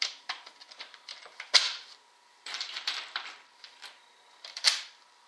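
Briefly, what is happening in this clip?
Small metal washers and bolts clinking and rattling as they are handled and set onto bolts, in irregular bursts of sharp clinks.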